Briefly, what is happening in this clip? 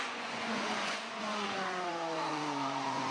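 Naturally aspirated 2.5-litre Cosworth YB four-cylinder racing engine of a Ford Escort Mk2 driven hard, rising in pitch as it revs out and dropping back at gear changes and lifts for corners, again and again. Tyres squeal at times.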